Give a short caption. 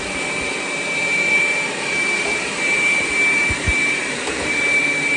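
DreameBot D10 Plus robot vacuum running across a tiled floor, a steady high-pitched fan whine over a rushing suction noise.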